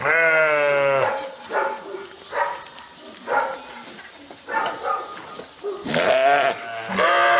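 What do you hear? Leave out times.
A flock of sheep bleating: many loud, quavering bleats overlapping at different pitches. They come in waves.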